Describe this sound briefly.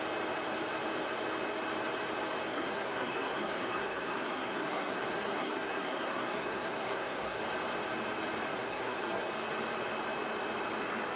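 Kingston engine lathe turning a flat belt pulley at about 315 RPM under power feed, taking a roughing cut: a steady whine of several held tones over the hiss of the cut.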